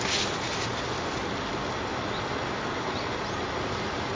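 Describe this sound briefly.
Pages of a small handmade paper booklet being turned by hand.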